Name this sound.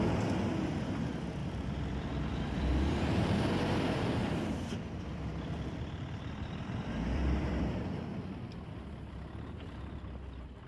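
tractor engine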